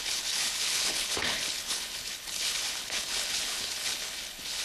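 A clear plastic bag crinkling and rustling as it is pulled off a boxed welder, with foam packing pieces rubbing, and one sharp knock about one and a half seconds in.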